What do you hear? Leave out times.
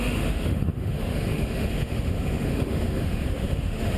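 Motorcycle engine running steadily while riding along a dirt track, with wind rumble on the microphone.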